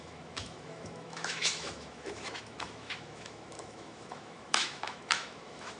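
Clothes being handled on a granite countertop: fabric rustling and light taps as a plastic folding board is laid onto a top, with two sharper taps near the end.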